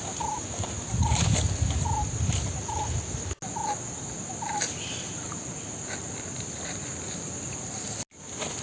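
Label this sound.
bird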